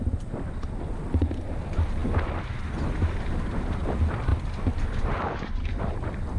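Mountain bike riding down a loose dirt trail: wind noise on the camera microphone over the tyres on loose soil and frequent knocks and rattles from the bike over bumps.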